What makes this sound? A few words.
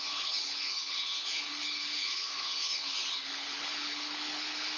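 circular saw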